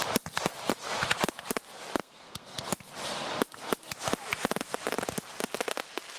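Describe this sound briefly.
Fireworks display being fired at close range: a dense, unbroken run of sharp bangs and crackles, with a noisy rush between them.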